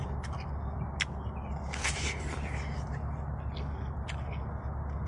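Mouthful of crisp snow pear being chewed close to the microphone: a few scattered short crunches over a steady low background hum.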